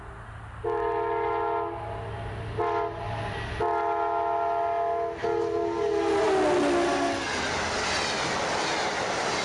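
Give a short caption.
Amtrak passenger train's multi-chime horn sounding the grade-crossing signal, long, long, short, long.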